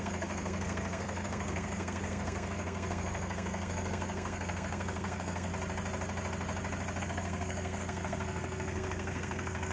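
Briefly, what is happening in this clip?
Kirloskar 5 kVA diesel generator engine starting up.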